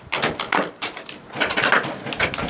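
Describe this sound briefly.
Airsoft gunfire in irregular sharp cracks.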